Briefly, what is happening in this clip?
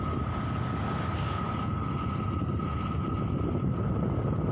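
Wind buffeting the microphone of a moving vehicle, over a steady low rumble of the vehicle and its tyres on the road, with a thin steady whine.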